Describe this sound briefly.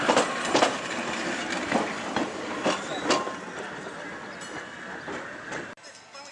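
An electric trolley car running past over the rails.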